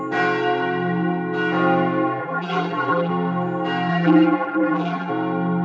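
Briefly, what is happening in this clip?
Swinging bronze church bells from a four-bell peal cast by Rüetschi of Aarau in 1904 and tuned to an F-major chord (F A c f), ringing together.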